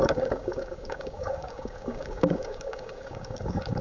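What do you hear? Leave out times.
Muffled water noise, probably as heard by an underwater camera on the reef.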